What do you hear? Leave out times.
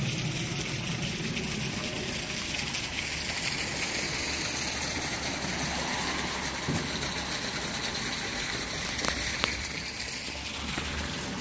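Wind buffeting the phone's microphone outdoors.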